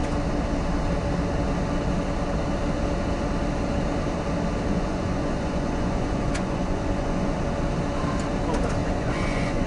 big printer
愛知 豊田 printer